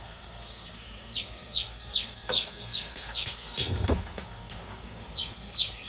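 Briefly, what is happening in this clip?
Birds singing.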